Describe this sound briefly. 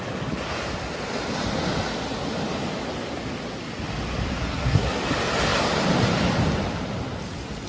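Big sea waves breaking and washing onto the shore.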